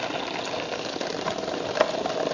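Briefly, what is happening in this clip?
Small battery-powered vibrating robotic toy bugs buzzing steadily, with a constant ticking rattle as they skitter against a cardboard box and glass jars.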